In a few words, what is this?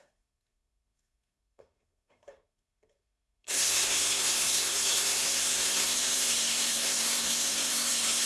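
coffee grinder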